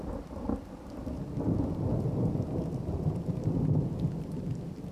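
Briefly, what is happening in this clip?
Rolling thunder.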